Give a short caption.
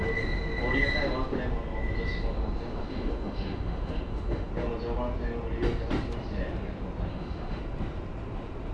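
E231-series electric commuter train running into a station, heard from inside the driver's cab: a steady rumble of wheels and running gear with scattered clicks over the rail joints.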